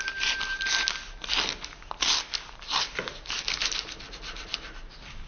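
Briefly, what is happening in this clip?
A kitchen knife sawing through a paper-wrapped sandwich.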